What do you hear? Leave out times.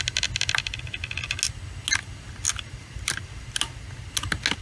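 Sharp clicks of a fingernail clipper's end prying at the rivets holding an HP 20s calculator's plastic back case.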